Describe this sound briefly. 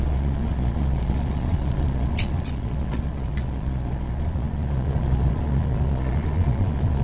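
Truck engine running at a steady low idle, heard from inside the cab while the truck waits at a light.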